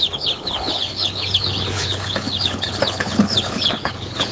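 Day-old Meat King (Cornish cross) broiler chicks peeping in a cardboard box: a rapid, continuous string of high, short, falling cheeps from several chicks at once.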